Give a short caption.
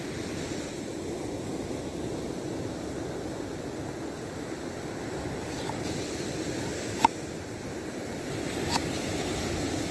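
Ocean surf washing steadily onto the beach.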